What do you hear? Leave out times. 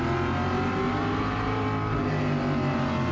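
Vintage modified race car's engine heard from inside the cockpit at racing speed.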